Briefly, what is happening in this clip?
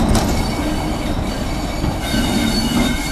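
Class 33 diesel locomotive moving slowly away along the track, its Sulzer eight-cylinder engine running under high wheel squeal that comes and goes. The sound fades as the locomotive draws away.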